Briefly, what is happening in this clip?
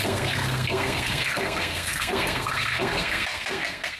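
Pieces of boiled chicken deep-frying in hot oil in a wok: a steady sizzle with many small crackles, as the pieces are turned with a spatula and tongs. The chicken is browned and nearly done frying.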